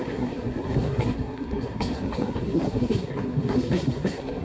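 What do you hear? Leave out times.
Running noise of an Indian express passenger train heard at an open coach door: a steady rumble with wheels clattering over rail joints in dense, uneven clicks.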